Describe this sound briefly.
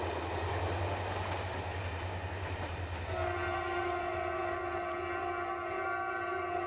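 Passenger coaches passing on the rails with a steady rumble that eases as the train draws away.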